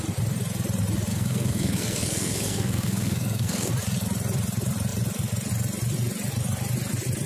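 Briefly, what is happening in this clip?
ATV (quad bike) engine running steadily at low speed.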